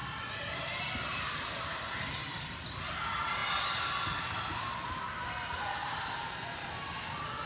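Volleyball being played in an echoing gym: a background of spectators' and players' voices, with a few sharp knocks of the ball being hit or bouncing on the court floor, one about four seconds in and another near the end.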